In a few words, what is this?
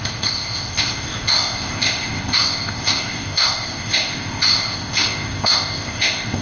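ticking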